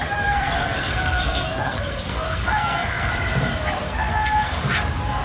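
Roosters crowing repeatedly, one drawn-out call after another, over a steady low rumble.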